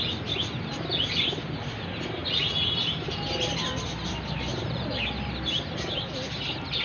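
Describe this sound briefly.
Caged birds chirping and calling: many short, high chirps scattered throughout, over a steady low background rumble.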